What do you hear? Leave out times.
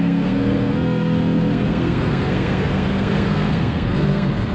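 Sportsman Modified dirt race car's V8 engine running hard, heard from the cockpit.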